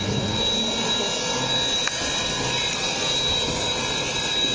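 Steady hiss and rush of live steam locomotive No. 2317 under steam, with one sharp click about two seconds in.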